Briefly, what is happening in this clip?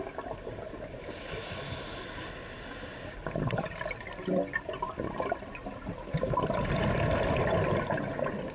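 Scuba diver breathing through a regulator underwater: a hissing inhale.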